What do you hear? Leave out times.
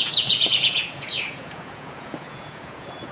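Songbirds singing.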